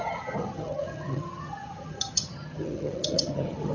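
Computer mouse button clicked twice, about a second apart, each click a quick double tick of press and release, over faint room noise.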